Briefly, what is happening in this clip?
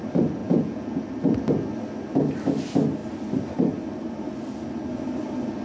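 Stylus knocking against an interactive smart-board screen during handwriting: a series of irregular dull taps over a steady low hum.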